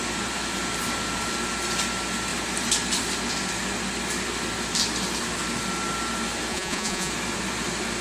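Steady fan-like room hiss with a thin faint tone, and a few soft clicks and taps scattered through it.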